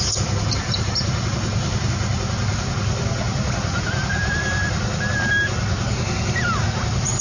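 Steady low outdoor rumble with a few brief, high-pitched squeaks: a pair about a second in and one near the end, plus faint thin calls in the middle.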